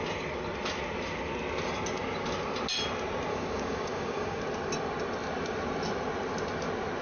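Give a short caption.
Iron bars and forge tools clinking and scraping in a blacksmith's coal forge as the coals are stirred and a workpiece is reheated, over a steady rushing noise.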